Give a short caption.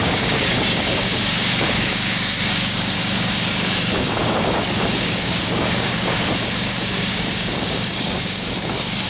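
PyroLance ultra-high-pressure water jet cutting through an 8 mm stainless steel plate: a loud, steady hiss of the spray over the even drone of the high-pressure pump's engine.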